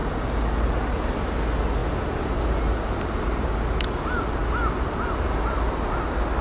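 A bird calling five short times in quick succession, just after a sharp click past the middle, over steady outdoor background noise with a low rumble.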